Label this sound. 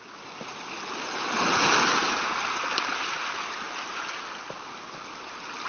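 ocean waves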